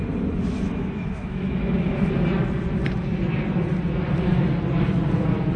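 Steady low rumble of outdoor background noise, even in level with no distinct events.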